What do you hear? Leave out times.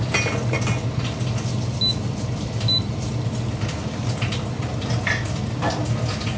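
Salmon and asparagus frying under a glass lid: a steady low hum with muffled, scattered crackles.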